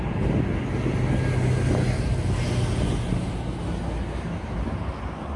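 A motor running with a steady low hum over dense outdoor noise, the hum fading somewhat in the second half.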